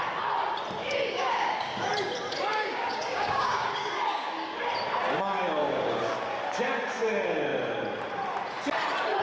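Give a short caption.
Live gym sound of a basketball game: spectators' voices and shouts carrying on throughout, with a basketball bouncing on the hardwood court.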